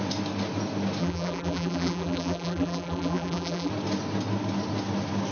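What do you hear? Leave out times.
Naswar grinding machine running steadily: a heavy pestle turns in a steel bowl of moist tobacco paste, a constant machine hum under a continuous grinding rattle.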